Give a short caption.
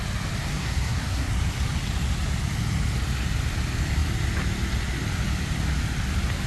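Steady low rumble of distant road traffic, with a faint hiss of outdoor ambience above it.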